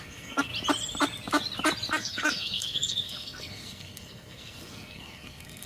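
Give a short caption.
Live decoy duck, a domestic mallard hen, quacking: scattered calls.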